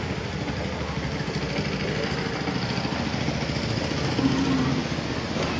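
Steady low rumble of an idling engine, with a rapid even pulsing.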